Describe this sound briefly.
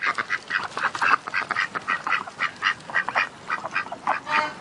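Domestic ducks quacking.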